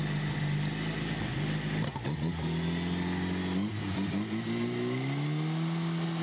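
Portable fire pump engine running steadily, its note breaking up about one and a half seconds in, then climbing over a couple of seconds to a higher, steady speed as it is throttled up to drive water through the hose lines.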